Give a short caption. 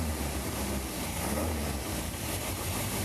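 Ford Crossflow inline-four engine of a Stuart Taylor kit car running just after a cold start, its revs rising and falling several times as the throttle is blipped.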